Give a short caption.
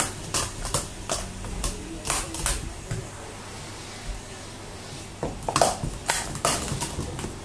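Plastic sport-stacking cups clacking against each other and the mat as they are stacked and unstacked, in quick runs of sharp clicks.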